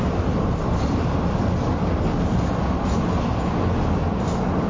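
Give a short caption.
Tram running on its rails, heard from on board.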